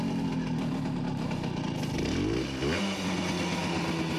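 A Simson two-stroke moped engine idling steadily, then blipped up in revs once a little over two seconds in and dropping back to idle.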